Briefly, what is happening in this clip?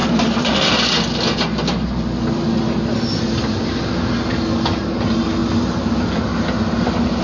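JCB 3DX backhoe loader's diesel engine running steadily as the arm works. Now and then comes a short clatter of stone: the bucket scraping into the rock pile and dumping into the steel tractor trolley.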